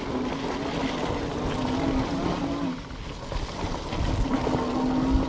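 Electric bike's motor whining steadily under pedal assist, cutting out for about a second and a half around the middle and picking up again near the end, over the rush of tyres on a wet dirt trail.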